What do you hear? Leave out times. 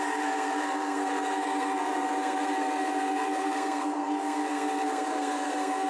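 Homemade bench grinder's electric motor with MDF wheels switched on.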